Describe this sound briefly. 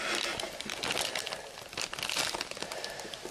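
Close handling noise: irregular rustling and crinkling with scattered sharp clicks.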